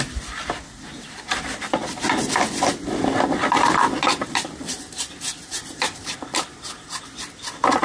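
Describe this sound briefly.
Small stiff brush scrubbing the plastic housing of an old chainsaw in quick, rasping strokes that come in bursts.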